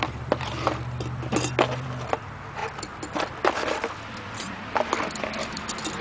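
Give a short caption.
Metal parts of a RUIXIN PRO knife sharpener, its rods and clamp pieces, clinking and scraping as they are lifted out and set down by hand, many small clicks.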